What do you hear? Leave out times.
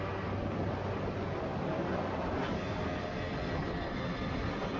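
Tohatsu M40C 40 hp two-stroke outboard running steadily at speed, pushing a light 14 ft aluminum boat, mixed with the rush of water and spray against the hull.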